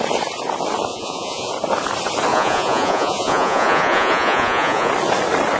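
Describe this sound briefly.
Steady rushing noise of wind buffeting the microphone and skis hissing over packed snow while skiing downhill.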